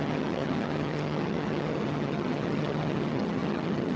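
Steady rushing of river water, an even noise with no distinct events.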